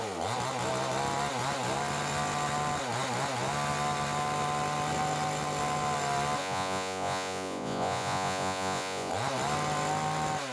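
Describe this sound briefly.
Stihl-branded two-stroke chainsaw with a 20-inch bar cutting through a dry log, loud throughout; its engine pitch drops again and again as the chain bites under load and climbs back as it revs up.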